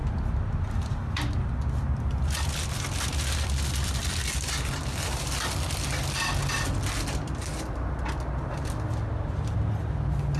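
Greenhouse frame tubes being handled and pushed into their plastic connectors: a run of light clicks, taps and crackles, busiest from about two and a half to seven and a half seconds in, over a steady low rumble.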